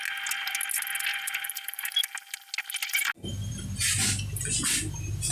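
A metal spoon clicking and scraping in a ceramic bowl as eggs are cracked in and the shredded cabbage mixture is stirred: many small sharp clicks. About three seconds in this cuts off to a low steady hum.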